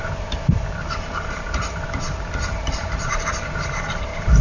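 Pen stylus scratching across a graphics tablet in short, irregular strokes, with a sharp low knock just under a second in and a dull thump near the end.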